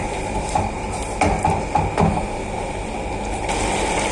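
Wooden spatula stirring thick spinach puree in a pan, knocking against the pan a few times, then a soft steady sizzle of the puree frying from near the end.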